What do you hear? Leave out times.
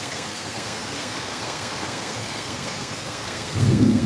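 Heavy rain pouring steadily onto paving, grass and leaves.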